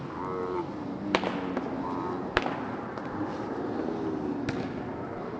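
Several drawn-out shouts during and after a weight throw, with two sharp knocks a little over a second apart.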